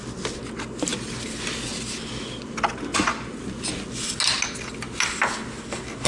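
Scattered light clicks and rustles from hands handling the wiring and parts around a lawn tractor's engine, most of them in the second half, over a steady low hum.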